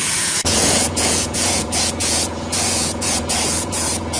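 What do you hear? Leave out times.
A high-pressure water jet hisses and splashes against a rusty cast-iron lathe bed.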